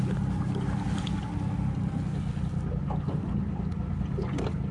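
Steady low hum of a small boat's engine running at idle, with wind buffeting the microphone and a few light clicks.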